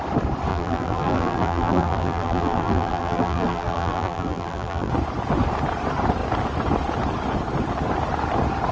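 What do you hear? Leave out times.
A vehicle running steadily along a road, with wind rushing over the microphone.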